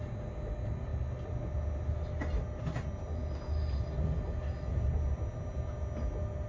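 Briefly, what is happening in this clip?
Locomotive cab sound while running light over yard switches.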